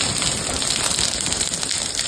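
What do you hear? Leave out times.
Water spraying from a garden hose onto a freshly poured concrete slab.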